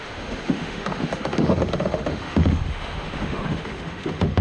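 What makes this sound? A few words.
fish splash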